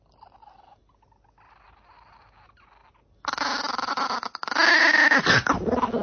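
Chihuahua puppy growling at a hand reaching for the food tray it is guarding. The rough growl starts about three and a half seconds in and is loudest near the middle of the last three seconds.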